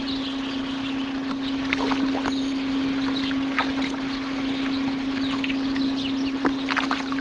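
A steady low hum under even hiss, typical of an old VHS camcorder recording, with a few scattered light knocks and taps.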